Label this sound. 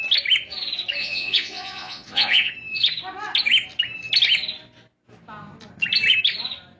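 prinia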